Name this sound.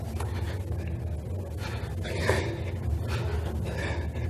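breathing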